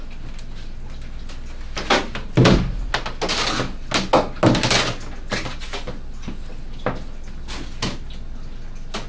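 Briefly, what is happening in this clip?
A cluster of short knocks and thumps.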